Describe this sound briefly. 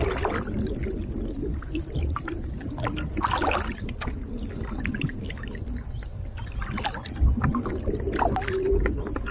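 Kayak paddling: the double-bladed paddle dipping into the water with irregular splashes and drips, over a steady low rumble.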